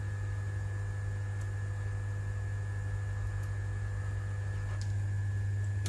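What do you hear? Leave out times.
Hot-air rework station blowing steadily onto a phone logic board: a steady hum with a thin high whine.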